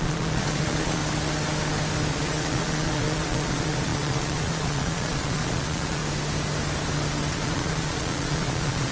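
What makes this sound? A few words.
RC plane motor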